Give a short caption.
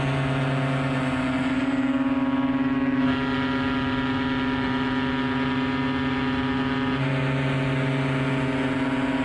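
Paramotor trike's engine and propeller running steadily in flight: a loud, even drone with a strong low hum. Its pitch and tone shift slightly a few times.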